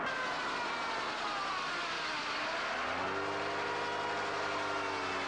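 Sawmill running while a log is sawn: a loud, steady mechanical din with a whine that slowly falls in pitch. From about two and a half seconds in, a lower engine-like hum joins it and sags slightly.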